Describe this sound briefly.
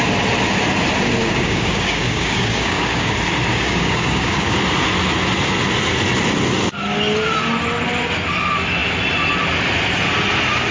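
Busy road traffic with heavy diesel trucks and cars passing close by, engines running steadily under the noise of tyres on the road.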